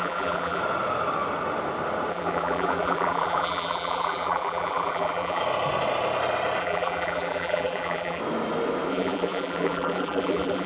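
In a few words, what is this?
RC truck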